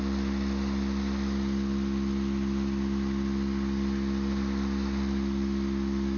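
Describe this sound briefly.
Mirka random orbital sander running steadily against a car's steel door and quarter panel, with a constant motor hum under the hiss of the abrasive disc, sanding body filler off down to bare steel.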